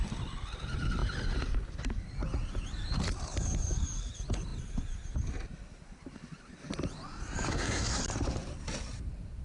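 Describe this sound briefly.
Team Associated Pro2 SC10 electric RC short-course truck driving hard over dirt and sand, its motor whining up and down with the throttle.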